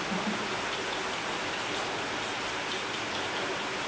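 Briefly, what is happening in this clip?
Steady, even rushing noise, like rain or air noise, with no distinct events.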